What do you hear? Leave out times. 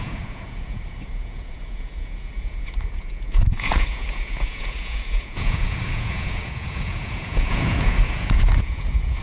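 Rushing water and wind noise on an action camera riding with a kiteboard as it planes across choppy water, with occasional sharp knocks as the board hits chop.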